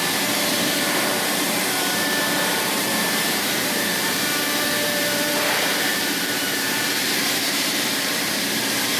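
Industrial robot's high-speed trimming spindle running as it cuts a moulded plastic truck part: a steady loud rushing noise with faint steady whining tones over it.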